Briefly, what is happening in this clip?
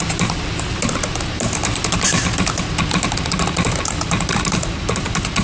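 Typing on a computer keyboard.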